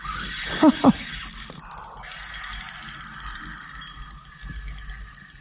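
Spinning fishing reel being cranked to retrieve the line and the hooked catch, its gears giving a fast, even clicking.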